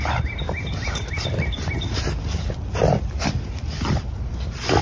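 Boston terriers making short vocal sounds as they tussle over a ball, with two louder ones about three seconds in and near the end.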